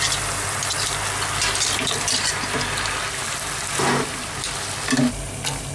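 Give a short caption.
Garlic frying and sizzling in butter in a pan, stirred with a wooden spatula that clicks and scrapes against the pan. The sizzle shifts abruptly in level several times.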